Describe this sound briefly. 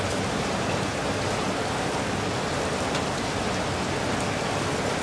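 Moderate rain falling steadily, an even, unbroken patter of drops.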